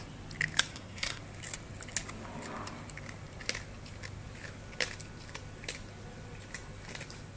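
Small dog chewing hard dry kibble: a run of sharp, irregular crunches that thins out near the end.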